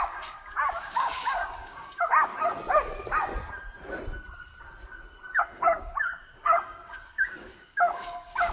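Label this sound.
dogs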